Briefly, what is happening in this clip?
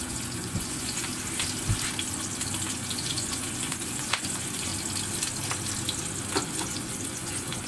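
Cooking oil sizzling in a frying pan over a gas flame, a steady hiss that slowly grows louder as the oil heats.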